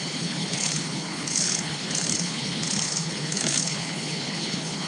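Night insects calling in short, high, raspy chirps, roughly one every half second to second, stopping about four seconds in, over a steady background hiss.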